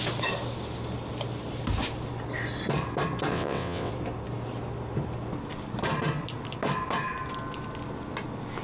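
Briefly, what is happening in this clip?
Dishes and kitchen utensils being handled: scattered knocks and clinks in a few quick clusters, some ringing briefly, over a low steady hum.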